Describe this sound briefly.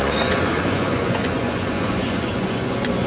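Engine and road noise from riding in a motor vehicle along a town street, with small motorcycle engines in the traffic around it.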